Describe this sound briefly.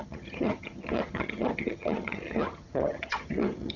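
Close-miked chewing of crunchy raw vegetables.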